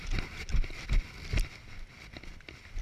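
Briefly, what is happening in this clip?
Footsteps crunching on loose gravel as a person walks, with low gusts of wind on the microphone.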